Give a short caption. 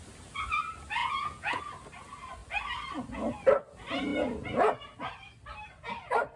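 Dog barking and yipping excitedly at a rat caught in a wire cage trap.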